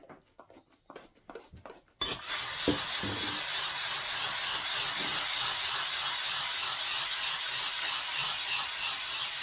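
Oil sharpening stone scraped back and forth on a 120-grit DMT diamond plate wetted with Windex, grinding the dish out of the stone's face to flatten it. A steady gritty scraping starts about two seconds in; before that, a few short squirts and clicks.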